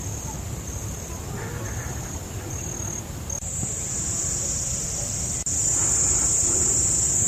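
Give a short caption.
Insects chirring in a thin, high buzz.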